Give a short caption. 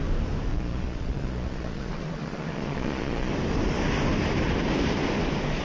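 Ocean surf washing up a sandy beach, swelling and easing as waves break, with wind rumbling on the microphone.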